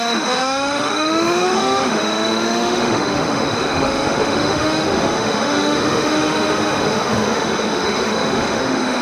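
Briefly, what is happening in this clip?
Motorcycle engine heard from the bike itself.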